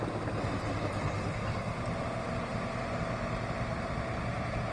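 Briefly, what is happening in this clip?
A Case CX220 crawler excavator's diesel engine runs under load while its steel tracks clank and rattle as it travels.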